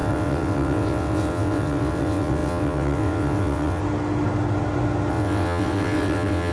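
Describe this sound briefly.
Wood lathe running steadily with a constant motor hum while 120-grit sandpaper rubs against the spinning oak handle.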